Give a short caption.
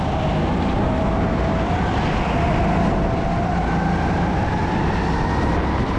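Go-kart engine running hard.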